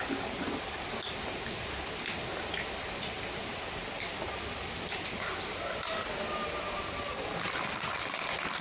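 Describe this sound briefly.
Food being chewed and crunched.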